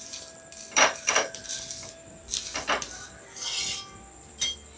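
Flat metal spatula scraping and clinking on a dosa tawa: several faint, separate clicks and scrapes, with a short scrape about three and a half seconds in.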